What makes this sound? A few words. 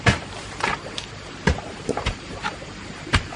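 digging tool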